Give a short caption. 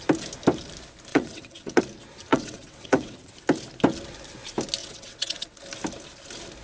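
A small metal lathe tapping a thread, with the tap held in a four-jaw chuck on the tailstock. Irregular metal clatter and handling come first.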